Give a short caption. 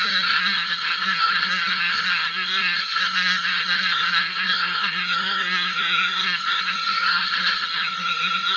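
F550 hexacopter's six motors and propellers whining steadily in flight, heard from the onboard camera.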